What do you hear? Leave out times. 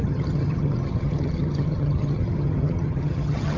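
Kayak moving on a river: water swishing at the hull over a steady low rumble.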